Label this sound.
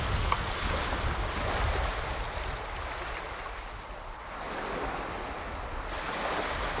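ocean waves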